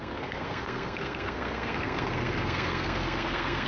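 A car driving on a wet road: tyres hissing and crackling on wet tarmac over a low engine hum, growing slightly louder toward the middle.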